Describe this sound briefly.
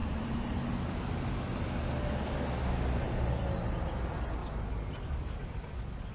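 Road traffic.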